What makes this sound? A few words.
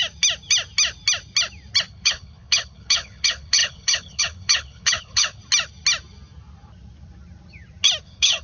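southern lapwing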